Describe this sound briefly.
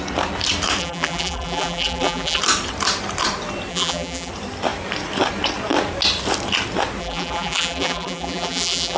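Close-up eating: biting and chewing raw green chilli and handfuls of rice and curry.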